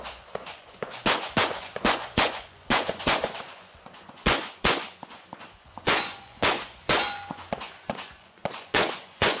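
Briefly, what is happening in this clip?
Handgun fired rapidly through a practical-shooting stage run: dozens of shots in quick strings, many in fast pairs, with short pauses between shooting positions.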